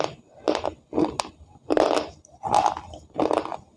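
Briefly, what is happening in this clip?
Close-up chewing: a woman crunching wetted pieces of clay.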